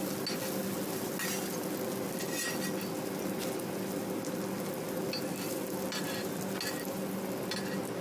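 A banana pancake frying on a flat steel griddle, sizzling steadily. A metal spatula clinks and taps against the griddle about nine times at irregular moments. A steady low hum runs underneath.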